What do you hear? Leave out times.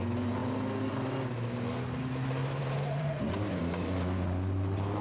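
Rally car engines revving hard as the cars drive a special stage, pitch climbing under acceleration and dropping at each gear change or lift, again and again throughout.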